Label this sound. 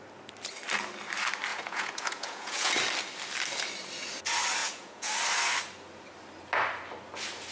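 baking pan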